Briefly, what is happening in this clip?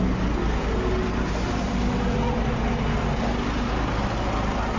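An engine running steadily with a constant low drone, under the chatter of a crowd walking by.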